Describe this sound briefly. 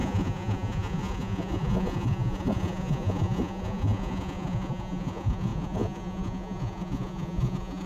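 Mahindra Tech+ 585 DI tractor's four-cylinder diesel engine running steadily under load as it pulls a rotavator through flooded paddy mud, getting gradually quieter as the tractor moves away.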